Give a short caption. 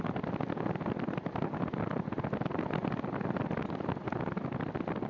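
Steady rushing wind noise on the microphone of a handlebar-mounted camera, mixed with tyre noise, as a bicycle rolls along a paved trail.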